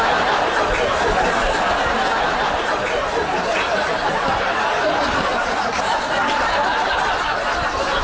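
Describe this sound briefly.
Continuous laughter from many people, a steady dense crowd laugh with no single voice standing out.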